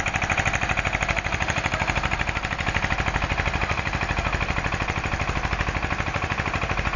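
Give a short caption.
Diesel engine running steadily with a fast, even chugging beat.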